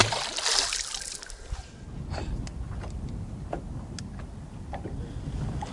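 A small bass hits the water with a splash as it is tossed back, the splashing fading over about two seconds. After that there is a steady low rumble with a few faint clicks.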